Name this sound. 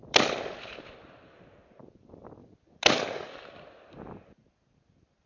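rifle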